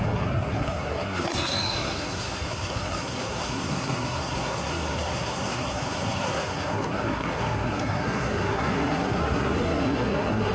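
Road and traffic noise heard from a bicycle riding through city streets, with a steady low rumble. About one and a half seconds in there is a single sharp metallic click with a brief ring, and a low steady hum comes in near the end.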